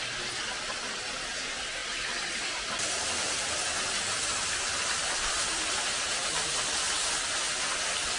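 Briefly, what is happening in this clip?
Steady rush of running water cascading over rocks.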